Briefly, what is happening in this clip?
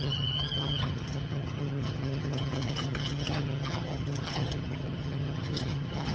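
Six-week-old Maine Coon kittens scampering and wrestling on a fleece blanket: soft pattering of paws and scattered light knocks.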